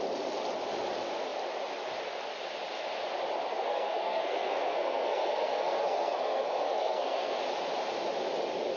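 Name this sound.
surf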